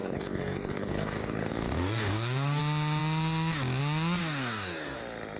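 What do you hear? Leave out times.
Husqvarna chainsaw revving up and down in repeated blips.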